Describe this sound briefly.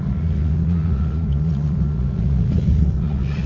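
Small outboard motor on a micro skiff idling, a steady low hum with an even pitch.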